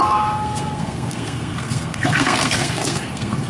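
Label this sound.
washing vegetables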